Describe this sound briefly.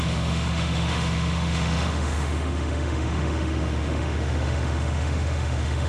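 Pickup truck engine running steadily under load while towing a heavy steel land plane over a dirt road, its note shifting a few times, with the rough scrape of the steel frame dragging through the dirt underneath.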